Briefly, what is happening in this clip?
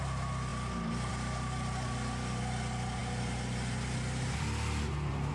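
Ford Crown Victoria Police Interceptor V8 race car engine running hard, its pitch stepping down and back up a few times as the throttle lifts and reopens.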